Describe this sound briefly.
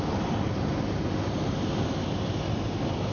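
Cessna 172's piston engine and propeller droning steadily, heard from inside the cockpit together with the rush of air over the cabin.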